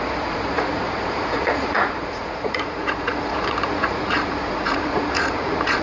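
Hand tools on metal: a single sharp knock about one and a half seconds in, then a run of light ticks about four a second from a socket ratchet working a 10 mm bolt on the belt guard.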